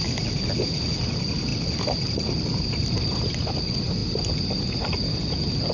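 Night insects trilling steadily and high-pitched, with a few faint clicks scattered through.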